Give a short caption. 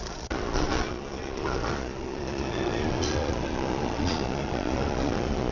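London Underground train heard from inside the carriage: a steady running rumble with rail clatter.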